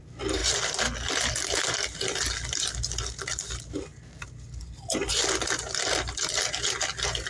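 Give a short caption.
Chewing and crunching on Doritos tortilla chips close to the microphone, in crunchy bursts with short pauses between.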